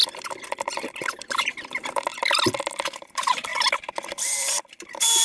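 Irregular scraping and clicking of hand work at a plasterboard wall corner, then near the end two short bursts of a Milwaukee cordless drill-driver working on a screw head that blocks the cable route.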